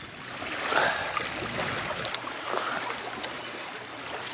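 Wind on an open lakeshore and small waves lapping at the bank, rising and falling in two gentle swells.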